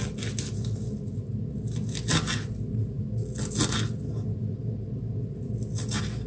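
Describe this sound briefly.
Chef's knife dicing a peeled onion on a wooden cutting board: irregular crisp cuts as the blade slices through the onion and taps the board, over a steady low background hum.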